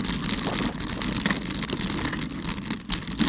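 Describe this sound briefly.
Mountain bike riding fast down a rocky, gravelly trail: a steady rumble of tyres over the stones, with frequent small knocks and rattles from the bike.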